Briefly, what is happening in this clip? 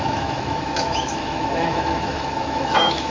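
Short metal clinks and knocks from a lathe's four-way tool post as a cutting tool is set and clamped, over a steady machine hum with a constant high tone.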